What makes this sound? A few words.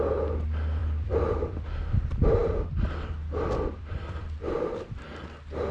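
breathing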